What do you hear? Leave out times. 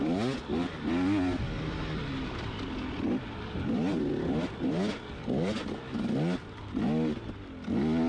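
Enduro dirt bike engine revving up and falling back again and again as the throttle is worked, with scattered knocks and rattles from riding rough terrain.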